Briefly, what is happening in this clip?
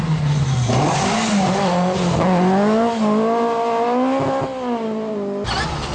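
Rally cars driven hard, one after another: each engine revs high with its pitch climbing through a gear and dropping at the shift, again and again. The sound changes abruptly several times as one car gives way to the next.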